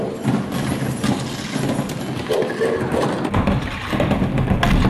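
Hollow plastic toy blocks clattering, knocking and scraping across a floor board as puppies push and chew them, with a heavier rumbling scrape in the last couple of seconds.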